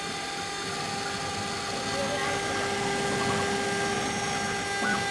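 CNC router spindle motor running with a steady whine while its bit engraves a cylindrical workpiece turned on the rotary axis. The sound drops out twice briefly near the start.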